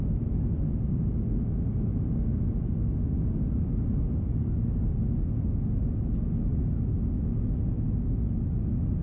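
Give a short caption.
Steady cabin noise inside a Boeing 737-800 on approach: the low rumble of airflow and its CFM56-7B engines, heard from a window seat beside and behind the wing.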